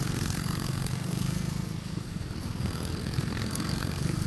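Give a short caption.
Motorcycle engine running steadily at cruising speed, mixed with heavy wind and road noise.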